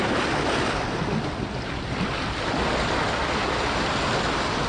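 Sea waves washing and breaking over rocks along a rocky shoreline, a steady rush of surf.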